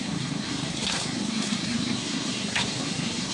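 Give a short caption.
Light, scattered clicks and taps as a seasoning shaker and a beef roast are handled on a portable propane grill's metal grate, over a steady low hum.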